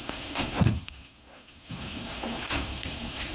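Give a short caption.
Amazon parrot chewing and snapping at leafy branches: irregular dry clicks and crackles.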